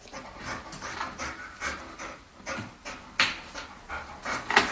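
Golden retriever panting, about two breaths a second, the loudest near the end.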